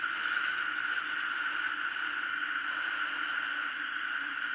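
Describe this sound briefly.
Lycoming O-290 four-cylinder aircraft engine and metal propeller droning steadily in flight, heard from a camera mounted outside on the wing.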